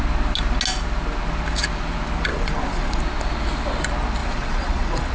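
A few faint clicks and taps of small parts being handled as a split-disc PAS magnet ring is fitted over the bolts of a bicycle chainring, the clearest two about half a second in, over a low steady hum.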